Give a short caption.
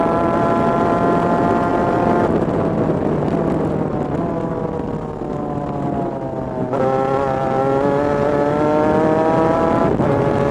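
Superkart's two-stroke engine at full race speed, heard close from onboard.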